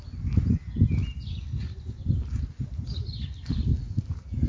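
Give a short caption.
Wind buffeting a phone microphone in uneven gusts of low rumble, with small birds chirping here and there.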